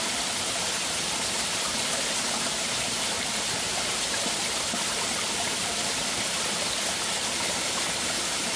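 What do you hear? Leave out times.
Water running in a stream, a steady even rush.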